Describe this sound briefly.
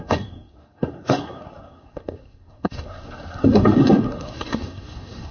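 Sharp metal knocks, several ringing briefly, as the cast end bell of an air compressor's electric motor is tapped loose.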